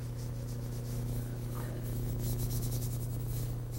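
A paintbrush scrubbing a thin gray oil-paint wash onto a reproduction whitetail antler, with a run of quick scratchy strokes in the second half, over a steady low hum.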